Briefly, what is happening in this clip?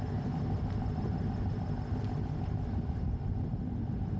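Lexus RC F's 5.0-litre V8 through a Fi Exhaust valvetronic catback, idling steadily.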